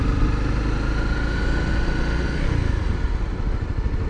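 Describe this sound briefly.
Honda Rally 250's single-cylinder four-stroke engine running steadily as the motorcycle rolls along at low speed.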